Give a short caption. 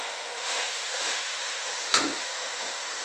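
Sliced red chilies and garlic sizzling in a stainless steel wok while a metal spatula stirs them, scraping and clacking against the pan several times.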